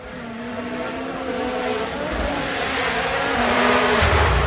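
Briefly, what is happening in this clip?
Rally car passing at speed.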